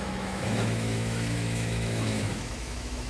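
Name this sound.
sewing machine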